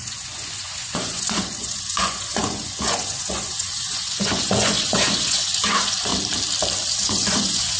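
Butter melting with brown sugar and lemon zest in a nonstick frying pan over a medium flame, sizzling more and more as it melts, while a wooden spoon repeatedly scrapes and stirs through it.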